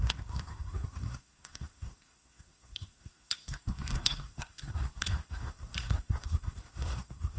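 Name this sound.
chewing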